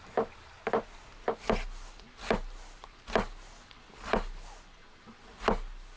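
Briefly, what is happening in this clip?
Kitchen knife chopping on a wooden cutting board.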